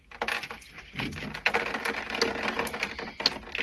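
Plastic canister of a Navien acid neutralizer being unscrewed by hand from its head and lowered away: a run of light plastic clicks and taps with some scraping as the threads turn and the canister comes free.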